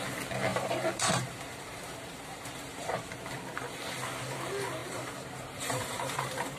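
Metal ladle stirring a soy-based sauce in a metal wok over a faint sizzle, with scrapes and light knocks on the pan. The loudest sound is one sharp clank of the ladle against the wok about a second in.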